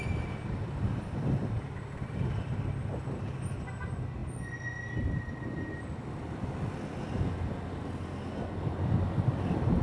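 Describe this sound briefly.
Motorcycle engine running while riding in city traffic, with the rumble of surrounding vehicles.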